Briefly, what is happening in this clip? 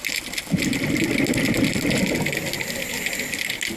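Underwater.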